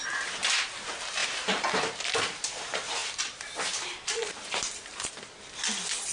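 A French bulldog puppy's claws clicking and tapping irregularly on a hard tiled floor as it moves about.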